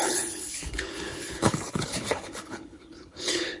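Trading cards handled on a countertop: soft rubbing and sliding, with a few light taps near the middle.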